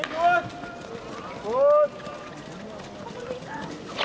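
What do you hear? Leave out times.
Shouts and calls of players and coaches during a field hockey match.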